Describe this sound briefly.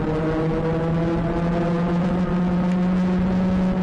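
Racing kart engine heard on board at speed, its pitch climbing slowly and steadily as the kart accelerates.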